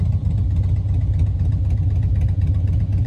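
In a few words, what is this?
motorcycle engine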